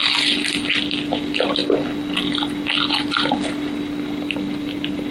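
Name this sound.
eating crunchy food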